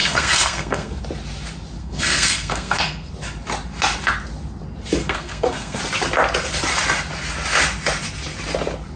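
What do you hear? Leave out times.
Paper and cardboard packaging being crumpled and crushed under knees and hands.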